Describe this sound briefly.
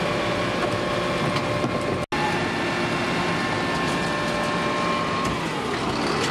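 Heil Retriever side-loader garbage truck running at the curb, its hydraulics whining up and down in pitch as the cart tipper lifts a cart, dumps it into the hopper and lowers it, with short hisses of air now and then.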